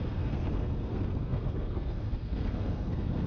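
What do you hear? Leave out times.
Road and wind noise from a moving car: a steady low rumble with wind buffeting the microphone, growing slightly louder as it goes.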